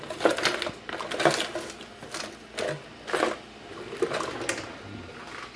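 Metal cutlery clinking and clattering as a spoon is fetched from among kitchen utensils: a string of irregular sharp clicks and knocks.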